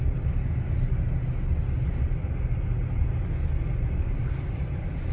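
Steady low rumble of a car's road and engine noise, heard from inside the cabin while driving.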